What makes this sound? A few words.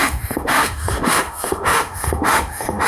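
bee smoker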